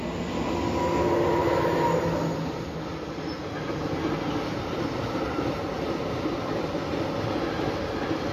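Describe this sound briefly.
Long container freight train rolling through a level crossing.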